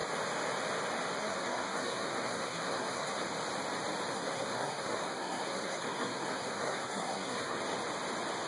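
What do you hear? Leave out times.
Waterfall and rapids rushing over rock: a steady, unbroken rush of white water.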